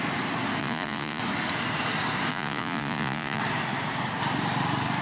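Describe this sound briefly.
Steady outdoor background noise: a low rumble with a hiss over it.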